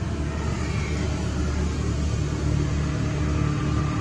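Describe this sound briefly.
Steady low rumble of a running engine, unchanging in level.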